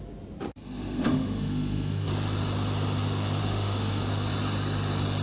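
Hot air rework station blowing steadily, starting about half a second in: a fan hum with a rushing hiss of air.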